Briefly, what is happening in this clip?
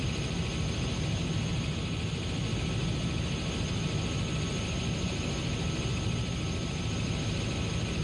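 Steady engine and airframe drone heard from inside a small aircraft's cabin in flight, deep and constant, with a thin high whine running through it.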